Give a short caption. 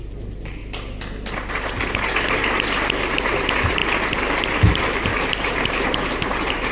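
Audience applauding.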